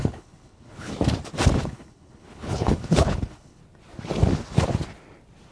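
Cloth swishes of a heavy martial-arts uniform as a karate practitioner throws a high block and then a high punch, five times over. Each repetition makes a pair of quick swishes, about one every second and a half.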